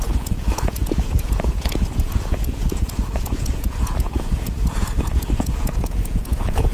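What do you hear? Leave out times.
Mountain bike rolling fast over a hard-packed, rocky dirt trail: a dense, irregular clatter of small knocks and rattles from the bike and its tyres over the stones, over a steady low rumble of wind on the microphone.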